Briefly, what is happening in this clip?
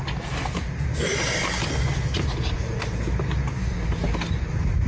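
Light plastic clicks and rubbing as a car's glove box and its cabin-filter access trim are worked into place by hand, over a low steady rumble.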